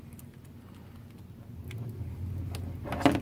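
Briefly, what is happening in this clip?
Small clicks and taps as micro-USB 3.0 cable plugs are pushed into the ports of Samsung Galaxy S5 phones and the phones are handled on a tabletop.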